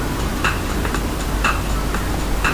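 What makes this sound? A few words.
clock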